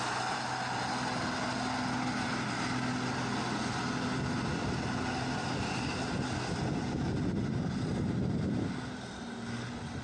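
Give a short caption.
John Deere 3420 tractor engine running steadily as the tractor drives off across gravel.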